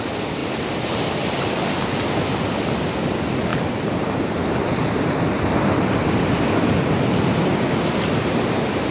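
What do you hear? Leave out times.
Atlantic surf: waves breaking offshore and washing up a flat beach in a steady rush.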